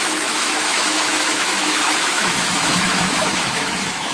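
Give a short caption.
Bell-type high-level cistern (STOM Cardiff 146) being flushed by its pull chain.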